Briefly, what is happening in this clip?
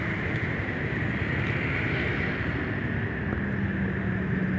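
Steady road traffic from buses, cars and motorcycles running and passing, with a high whine that slowly drops in pitch throughout.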